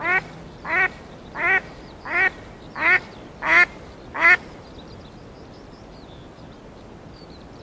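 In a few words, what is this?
duck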